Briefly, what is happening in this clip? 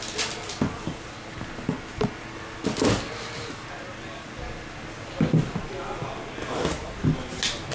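Sealed trading-card boxes handled on a table: a scattering of light knocks and taps as they are set down and moved.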